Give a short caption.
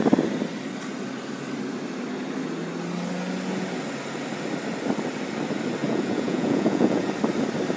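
Car driving along a road, heard from inside the cabin.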